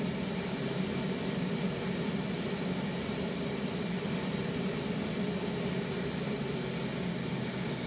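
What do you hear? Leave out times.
Turbomeca gas turbine engine running on a ground-test stand: a steady jet roar with a high whine.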